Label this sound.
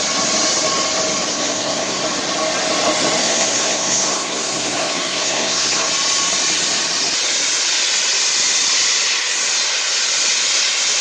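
steam locomotive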